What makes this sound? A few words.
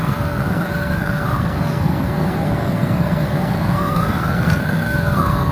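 siren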